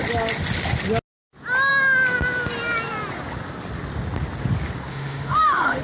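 A long, high-pitched voice call, held for over a second and slowly falling in pitch, follows a brief total dropout of the sound; a shorter rising-and-falling call comes near the end over a low steady hum.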